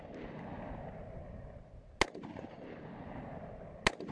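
Single aimed shots from a Sig Sauer 516 Patrol 5.56 NATO gas-piston rifle, two about two seconds apart. Each shot is followed by a long echo.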